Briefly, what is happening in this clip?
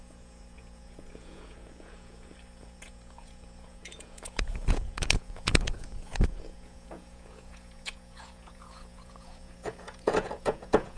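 Freezer frost crunched and chewed in the mouth in several bouts of dense crackling crunches.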